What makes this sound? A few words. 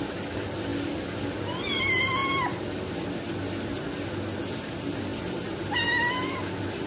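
cat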